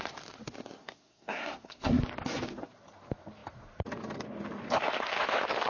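A car tyre rolls over an aluminium soda can standing in an inflatable ring, crushing it with sharp cracks and bursting it. Later a pile of small sweet peppers crunches under a car tyre, with loud crackling.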